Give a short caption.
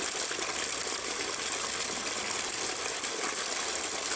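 A thin stream of water pouring from an opening in a rock wall down a mossy channel and splashing into a pool, a steady, unbroken trickle.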